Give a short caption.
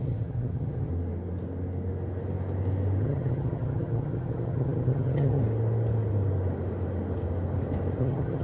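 Car engine and tyre noise heard from inside a moving car's cabin, a steady low rumble.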